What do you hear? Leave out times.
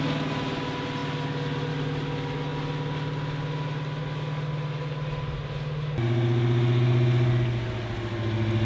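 Bradley-based tracked armored vehicle driving by, its engine running with a whining tone and its tracks rolling.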